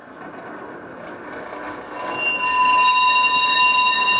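Historic work tram running along its track, its steel wheels squealing through a curve: a rumble builds as it approaches, then a loud, steady, high squeal with several pitches sets in about two seconds in.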